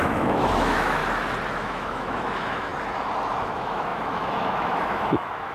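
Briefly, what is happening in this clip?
A vehicle passing close by on the road.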